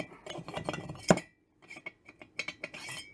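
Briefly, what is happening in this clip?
Metal cylinder liners clinking and knocking against aluminium JAWA motorcycle cylinder barrels as they are set into the bores and lifted out, test-fitting modern Czech liners that do not fit the old Czechoslovak cylinders.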